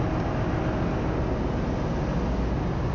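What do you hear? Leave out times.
Steady engine-room machinery noise from a ship's running auxiliary plant: an even mechanical din with a constant low hum beneath it. The main engine is stopped; the diesel generators and auxiliary machinery are running.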